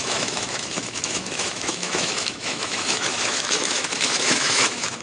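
Black plastic courier mailer bag crinkling and rustling as it is handled and opened and a cardboard box is pulled out of it, with dense, continuous crackling throughout.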